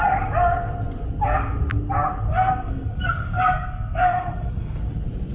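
Beagles baying in a string of short barks, the sound of hounds running a rabbit's trail. The barking stops about four seconds in.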